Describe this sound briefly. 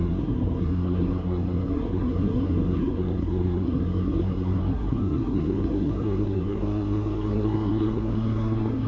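A vehicle engine running steadily at cruising speed, its pitch drifting slowly up and down, over constant road and wind noise.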